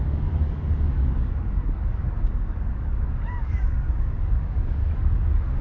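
A cat gives one short meow about three and a half seconds in, over a steady low rumble.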